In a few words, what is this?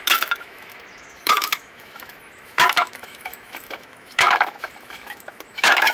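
mitre saw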